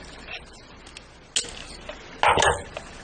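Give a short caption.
Crimping pliers and beads clicking as a metal crimp bead is squeezed onto beading wire.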